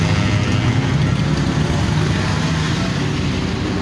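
Motorcycle engines running as motorcycles ride past at low speed through a bend, a steady low rumble that eases slightly near the end.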